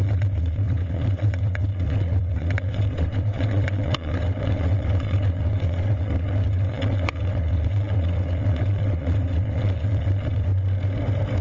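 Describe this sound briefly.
Steady low rumble of wind and road vibration as a bicycle rides along a paved path, picked up by a GoPro Hero 2 mounted on the seat post, with a few faint clicks.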